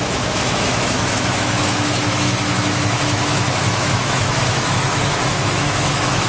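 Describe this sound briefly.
A 496 cubic-inch big-block Chevrolet V8 running steadily at idle, with no revving.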